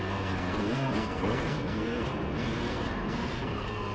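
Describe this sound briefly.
Dirt bike engine running hard on an off-road trail, its pitch climbing and dropping again and again as the throttle is opened and closed.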